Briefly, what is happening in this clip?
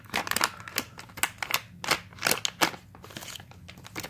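Crinkly plastic toy packaging being cut with scissors and handled.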